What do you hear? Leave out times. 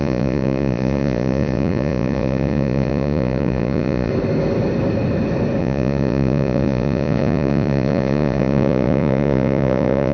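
Singapore MRT Downtown Line train running through a tunnel, heard from inside the carriage. It gives a loud, steady rumble from the wheels and running gear, with a faint steady whine over it.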